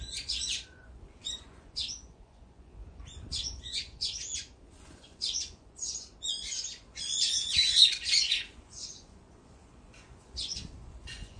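Small songbirds chirping and calling again and again, short high notes from several birds, with a dense, loud flurry of calls about seven and a half seconds in.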